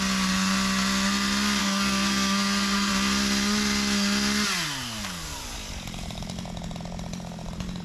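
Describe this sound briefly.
Two-stroke chainsaw cutting at the base of a tree trunk.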